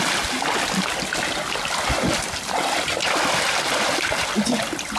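Swimming-pool water sloshing and lapping, with small splashes and drips as swimmers move in the water.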